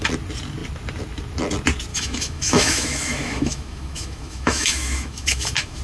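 A sheet of paper being folded and creased by hand on a tabletop: faint rustling and sliding of the paper, with a few short, sharper crinkles a little under three seconds in and near five seconds.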